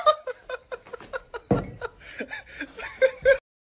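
People laughing in quick, repeated bursts, with a sudden loud noisy burst about halfway through. The sound cuts off abruptly near the end.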